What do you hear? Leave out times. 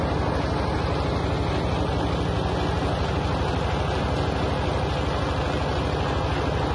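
Peanut-shell grinding mill running steadily under load, driven by a small stationary engine, with ground shells blowing out of the discharge chute.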